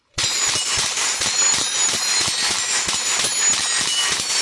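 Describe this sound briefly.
Rapid handgun fire at steel plate targets, the plates ringing as they are hit, in three long strings of shots with short breaks between them. A short beep, like a shot timer's start signal, comes just before the last string.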